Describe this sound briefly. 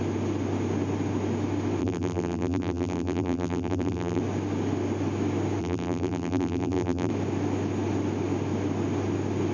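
Steady cabin drone of an ATR 72-600's twin turboprop engines and propellers in flight, heard from inside the passenger cabin, with a strong deep hum under the rushing noise.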